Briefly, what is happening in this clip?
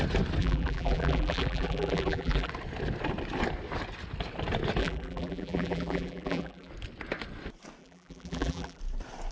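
Mountain bike riding down a rocky dirt downhill trail, with tyres, chain and suspension rattling and clattering constantly over rocks, under wind rushing on the bike-mounted camera's microphone.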